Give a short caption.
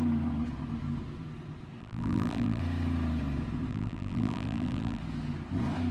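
2007 Chevrolet Monte Carlo SS 5.3-litre V8 through its stock dual exhaust, idling.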